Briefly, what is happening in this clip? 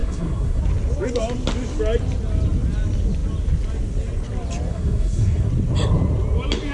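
Background voices of people talking over a steady low rumble, with a few faint clicks.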